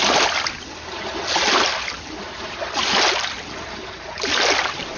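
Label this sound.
water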